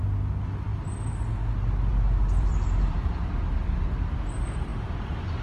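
Low steady rumble with a faint hiss, swelling slightly in the middle of the pause: background room noise.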